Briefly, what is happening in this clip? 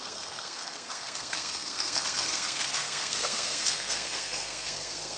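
Off-road vehicle working through wet mud and puddles.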